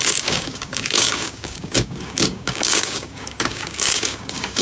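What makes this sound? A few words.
slime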